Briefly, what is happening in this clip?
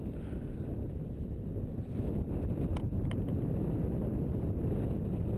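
Wind buffeting an action camera's microphone on an open chairlift ride: a steady low rumbling noise.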